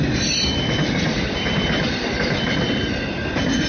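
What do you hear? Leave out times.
Long container freight train passing close by: a steady rumble of steel wheels on the rails, broken by scattered clicks and rattles from the wagons.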